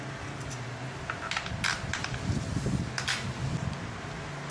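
A few small metallic clicks as washers are fitted onto the engine cover's bolts, over a steady low hum.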